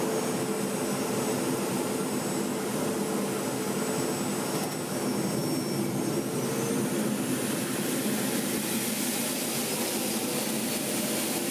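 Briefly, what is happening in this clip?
Steady, loud cockpit noise of a T-45 Goshawk jet trainer in flight: its Rolls-Royce Adour turbofan running with steady tones under a wash of rushing air.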